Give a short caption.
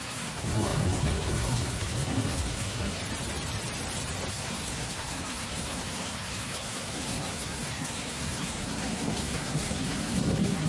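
Thunderstorm.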